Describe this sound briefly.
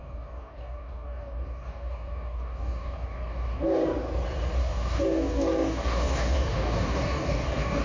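Norfolk Southern GE ES44AC diesel locomotive approaching, its engine rumble growing louder as it comes near and passes close.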